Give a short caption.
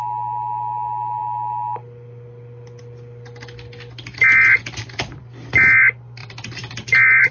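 Emergency Alert System encoder-decoder sending an EAS message: two screeching SAME header data bursts.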